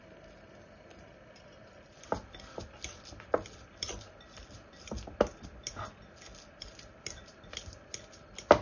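Metal fork clinking and scraping against a glass bowl while mashing chopped hard-boiled egg: an irregular string of sharp taps that starts about two seconds in, the loudest one near the end.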